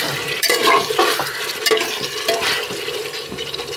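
Steel spatula stirring and scraping potatoes frying in oil and masala in an aluminium pressure cooker: irregular scrapes and knocks against the pot over a steady sizzle as the potatoes brown.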